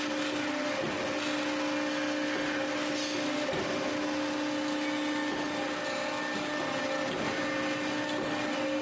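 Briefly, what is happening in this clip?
Accurpress CNC hydraulic press brake's hydraulic pump running.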